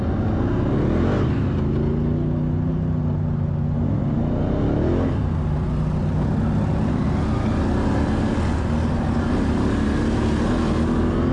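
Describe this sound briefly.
2024 Renegade's engine running while driving, its pitch rising and falling again and again as it revs up and eases off.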